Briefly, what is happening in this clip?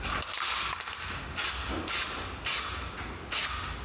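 Aerosol can of epoxy enamel spray paint hissing in short bursts as a cast iron part is coated.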